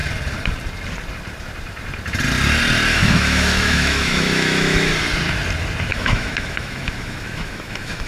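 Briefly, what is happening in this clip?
Small motorcycle engine running at low speed while the bike is ridden slowly.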